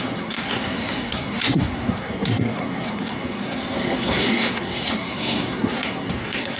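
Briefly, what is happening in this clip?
Sheet of paper being folded and creased by hand on a hard floor: irregular rustling and crinkling, with scattered sharp taps and clicks.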